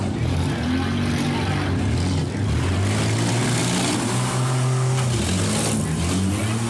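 Engines of demolition derby minivans and SUVs running and revving, several at once, their pitch rising and falling.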